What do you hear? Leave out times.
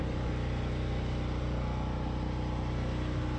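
An engine running steadily at idle, a constant low drone with an even hum.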